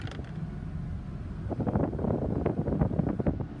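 Cabin sound of a Ford F-550 bus's 6.7-litre Power Stroke V8 diesel idling with the air conditioning blowing, a steady low hum. About two seconds in, a crackling rush of air buffets the microphone for about a second and a half.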